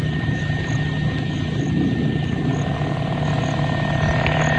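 Motorized knapsack sprayer running steadily while spraying weedkiller: a low hum with a thin high whine, a second tone joining about two and a half seconds in.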